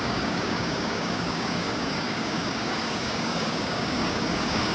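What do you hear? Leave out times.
Gulf surf breaking on the beach.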